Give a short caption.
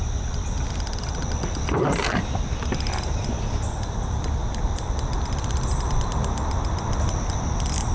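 Spinning reel's drag ticking in fine rapid clicks as a hooked carp pulls line, over a steady high insect chirring.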